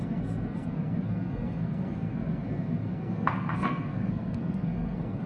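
A steady low hum, with a couple of light clinks of dishware a little after halfway through.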